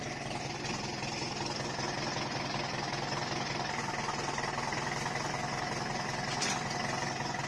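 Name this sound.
tractor engine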